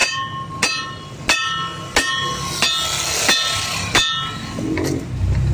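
Hammer blows on steel, driving a driveshaft center support (carrier) bearing home onto the shaft: seven ringing metallic strikes about every two-thirds of a second, then a lighter one about five seconds in.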